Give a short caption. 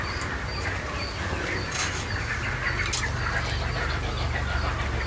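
Birds calling in the background, with short chirps and calls scattered through.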